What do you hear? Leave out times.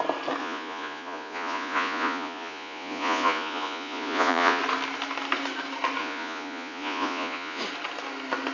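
Slow juicer running steadily with a low motor hum.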